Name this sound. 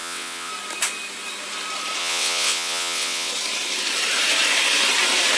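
model railway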